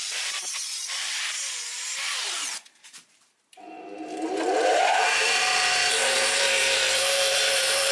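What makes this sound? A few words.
power tool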